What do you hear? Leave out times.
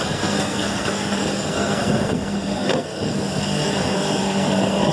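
A steady engine hum over a constant rushing noise of wind on the microphone.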